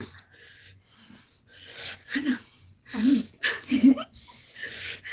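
Several sharp, breathy hisses of people blowing and sucking air through the mouth against the burn of spicy ramen, mixed with a few short bursts of voice or laughter.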